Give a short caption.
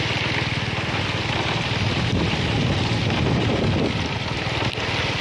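Small vehicle engine running steadily as it moves, under a steady hiss of wind on the microphone.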